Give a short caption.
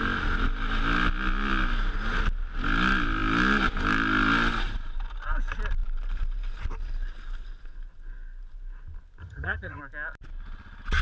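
Dirt bike engine revving hard under load on a hill climb, its pitch rising and falling with the throttle.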